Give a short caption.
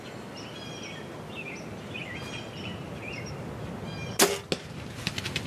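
Compound bow (Mathews Halon 6) shot.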